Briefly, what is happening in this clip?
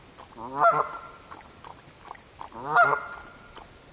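Canada geese honking.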